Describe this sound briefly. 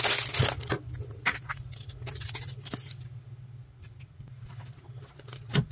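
Hands peeling the tape seal off small plastic gacha capsules.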